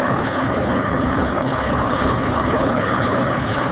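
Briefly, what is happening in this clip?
Bajaj Pulsar NS 200's single-cylinder engine accelerating hard through the gears.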